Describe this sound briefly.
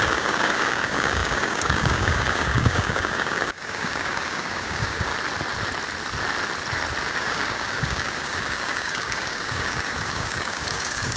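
Steady rain falling on a street, pattering on the wet pavement and parked cars, heard as a continuous hiss.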